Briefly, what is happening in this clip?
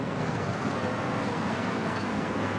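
Steady rushing background noise in a large, crowded prayer hall.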